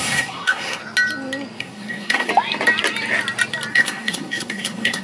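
Milk poured in a thin stream into a glass measuring jug, then a long metal spoon stirring the drink. The spoon clinks against the glass many times in quick succession, with short rings.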